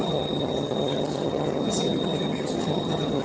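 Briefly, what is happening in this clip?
London Underground Circle Line train running between stations, heard from inside the carriage.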